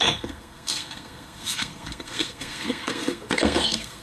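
Art supplies and a container being handled and set down on a marble tabletop: a sharp knock just after the start, lighter clicks and rustles, and a short clatter near the end.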